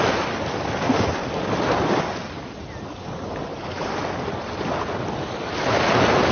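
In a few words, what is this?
waves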